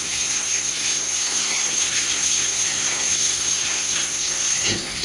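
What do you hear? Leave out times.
Kitchen tap running in a steady stream.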